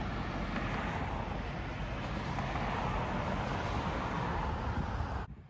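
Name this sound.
police siren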